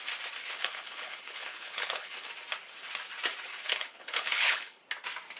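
Panko breadcrumbs being poured onto a plate: a continuous dry crinkling rustle of many fine crackles, louder for a moment about four and a half seconds in.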